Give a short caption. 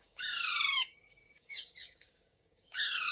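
Ringneck parakeets screeching.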